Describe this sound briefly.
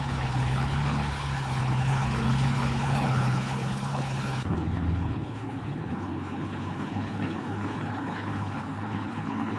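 A steady engine drone.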